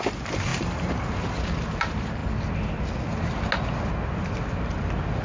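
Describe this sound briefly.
A few sharp snaps of dry twigs as a dog pushes into undergrowth.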